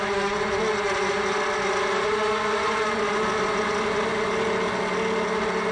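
Electric motors and propellers of a TBS Gemini FPV multirotor drone in flight, heard through its onboard camera: a loud, steady buzzing whine that rises slightly in pitch about two and a half seconds in.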